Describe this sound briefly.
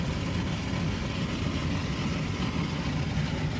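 Automatic tunnel car wash running.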